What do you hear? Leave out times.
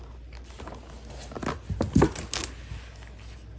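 Rustling and scraping of a hand rubbing a cat's fur close to a phone's microphone.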